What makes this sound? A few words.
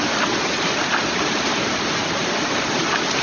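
stream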